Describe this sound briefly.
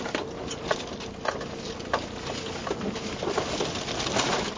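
Vehicle driving slowly over a rough gravel forest road: a steady low engine hum with irregular crunches and sharp clicks from gravel and stones under the tyres.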